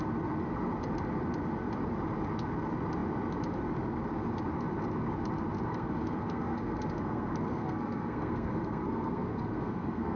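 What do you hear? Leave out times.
Cabin noise of a Boeing 737-800 taxiing, its CFM56-7B turbofan engines at taxi power heard through the fuselage from a seat over the wing: a steady, even hum and rumble.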